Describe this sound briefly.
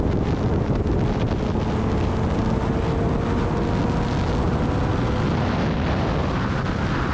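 Wind rushing hard over the microphone on a Kawasaki Ninja ZX-10R at speed, with the bike's inline-four engine note faintly underneath, creeping slowly up in pitch.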